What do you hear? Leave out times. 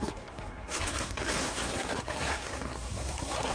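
Compost being scooped and spread with a metal hand scoop over brown kraft paper: irregular crumbly scattering and scraping on the paper, with paper crinkling.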